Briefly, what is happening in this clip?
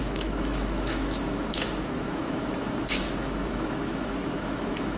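Sharp, scattered plastic clicks from a posable S.H.Figuarts action figure's joints and armour parts being moved by hand.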